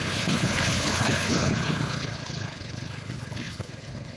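Wind buffeting the microphone over rushing muddy floodwater, a steady noise with low irregular rumbles, loudest for the first two seconds and then easing off.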